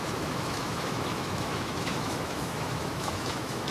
Rather difficult weather conditions and hard to approach damsels but above all a very good time to observe these peaceful storks in their nests on the remains of the Chateau de la Rivière.
Mono.
An old AKG C568EB.
TAscam DR100MK3.
Normandie, France métropolitaine, France